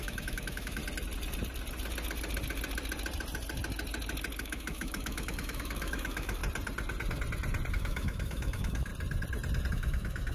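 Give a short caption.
Mahindra Yuvraj 215 tractor's single-cylinder diesel engine running steadily.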